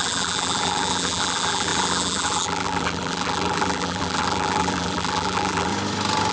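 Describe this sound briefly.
Lathe motor running with a steady hum, spinning a diamond lapping wheel, while the side of a carbide-tipped lathe tool is lapped against the wheel.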